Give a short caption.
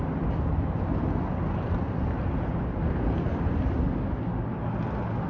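Steady low rumble of vehicle traffic.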